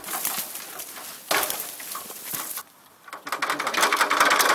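Close rustling and crackling of a coiled climbing rope and jacket fabric being handled against the microphone, in three bursts, loudest near the end.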